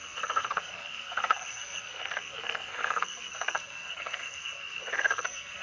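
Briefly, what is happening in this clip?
Black-spotted frogs (Pelophylax nigromaculatus) calling.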